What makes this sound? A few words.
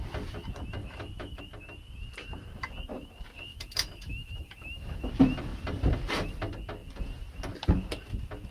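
rifle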